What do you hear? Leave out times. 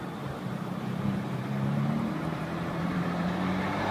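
Steady low hum of a car, heard from inside the cabin.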